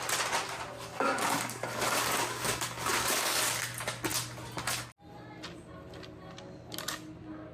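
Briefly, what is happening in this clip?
Parchment paper crinkling and rustling as it is handled and pressed into a baking pan, with light kitchen clatter.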